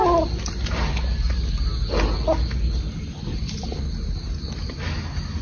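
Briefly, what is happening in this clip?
Chickens clucking softly while they feed.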